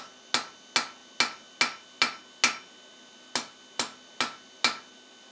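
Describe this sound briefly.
Hand hammer striking the top of a guillotine tool on the anvil, driving it into a red-hot steel bar.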